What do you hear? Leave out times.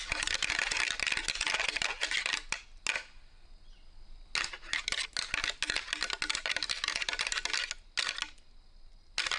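A pair of whitetail deer antlers being rattled, clashed and ground together by hand.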